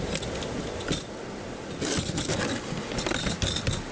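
Wind buffeting the microphone in a loud, uneven rush, with scattered short knocks and rustles.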